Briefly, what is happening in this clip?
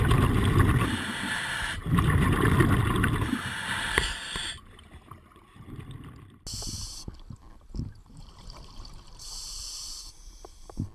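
Underwater sound of a scuba diver breathing through a regulator.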